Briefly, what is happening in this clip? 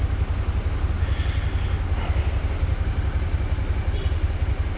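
Suzuki motorcycle riding with wind rush.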